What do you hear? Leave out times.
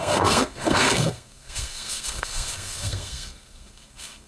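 Cardboard shipping box handled and opened by gloved hands: tearing, scraping of cardboard, and some crinkling of plastic and paper, in irregular bursts with sharp clicks and a few brief pauses.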